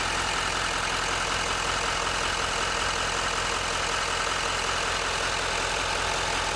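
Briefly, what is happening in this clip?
Duramax 6.6-litre V8 turbo-diesel idling steadily with the hood open.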